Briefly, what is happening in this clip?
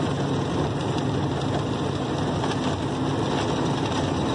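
Heavy truck's diesel engine running as the truck drives slowly, heard from inside the cab: a steady drone.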